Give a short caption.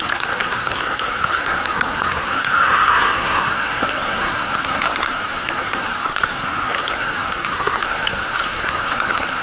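Muffled, steady noise of a bicycle riding in the rain, with wet tyre and wind noise heard through a camera's waterproof case.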